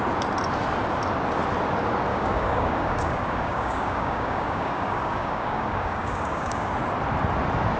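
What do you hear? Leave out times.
Steady roar of traffic tyres and engines on the A40 dual carriageway overhead, heard from underneath the concrete viaduct.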